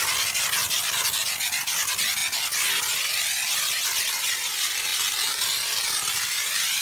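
Steam jet hissing steadily from the trigger gun of a 12-bar LPG steam car washer, played over a car's wheel and sill. The dryness control has just been turned to its driest setting, so the steam is shifting from wet to dry.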